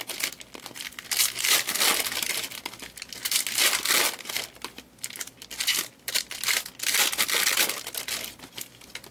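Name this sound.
card pack wrapper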